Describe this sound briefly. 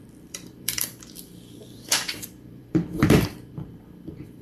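Handling noise from peeling and working a thin plastic screen-protector film on a smartphone: scattered crinkles, rustles and small clicks.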